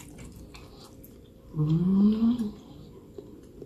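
A person chewing with the mouth closed, with small wet mouth clicks, and about two seconds in a hummed 'mmm' of enjoyment lasting about a second, rising in pitch.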